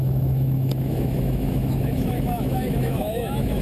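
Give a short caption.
Single-engine light aircraft's piston engine and propeller running loud and steady, heard from inside the cabin.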